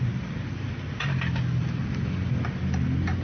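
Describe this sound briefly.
Stir-frying in a pan: a metal spatula scrapes and taps against the pan over a steady sizzle, with sharp clicks scattered throughout.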